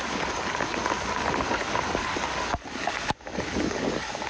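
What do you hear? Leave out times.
Steady rain falling, an even hiss, with a few sharp clicks scattered through it and a faint steady whine underneath.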